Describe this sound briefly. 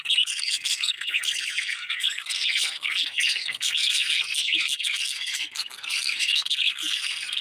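A flock of caged budgerigars chattering and warbling, many short overlapping chirps and squawks at once.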